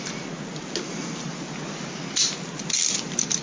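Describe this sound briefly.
Scattered metallic clicks and clinks of hand tools and small parts being handled at a dirt bike's rear brake caliper. They come at irregular intervals.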